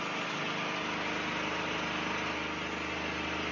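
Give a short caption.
Small open-frame portable generator running steadily, a loud even engine drone, supplying power during an electricity outage.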